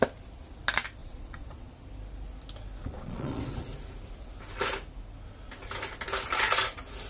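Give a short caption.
Plastic tub being handled in the hands: scattered sharp clicks and taps of hard plastic.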